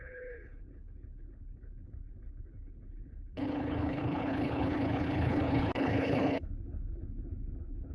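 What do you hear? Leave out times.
Wilesco D16 model steam engine, heard slowed down: two short toots of its steam whistle.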